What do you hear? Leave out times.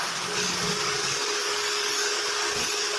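A machine running steadily with a hissing noise.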